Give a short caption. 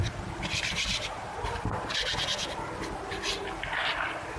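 Cucumber leaves rubbed briskly between bare palms, faint, in three short spells of quick scrubbing strokes, the leaves being scrubbed before cooking.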